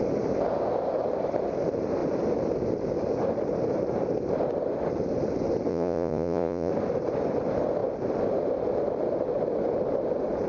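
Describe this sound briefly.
Steady in-flight rushing drone of a Raptor 1600 FPV model plane, its stock electric motor and the airflow picked up by the onboard GoPro Hero 3, with no change in pitch or level.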